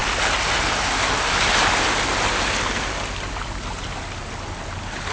清水村, Nangan Township - Tide
Wetlands, Tide
Zoom H6 +Rode NT4
福建省, Mainland - Taiwan Border, 14 October 2014, ~10:00